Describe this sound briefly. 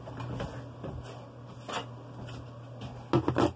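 Handling clicks and knocks of a hacksaw being set down on a cutting mat and moved by hand, in short scattered bursts.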